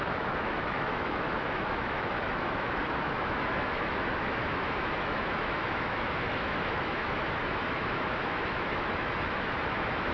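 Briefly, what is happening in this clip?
Steady, loud rush of wind and propeller noise picked up in flight by an FPV model aircraft's onboard camera, with a faint steady motor tone underneath.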